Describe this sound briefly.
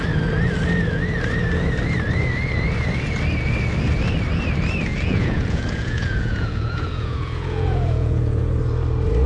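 Snowmobile engine running under way.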